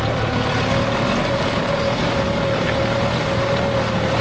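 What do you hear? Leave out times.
Belarus MTZ-82 tractor's four-cylinder diesel engine working steadily under load, pulling a three-bottom mounted plough through frozen, snow-covered soil, with a steady whine over the engine noise.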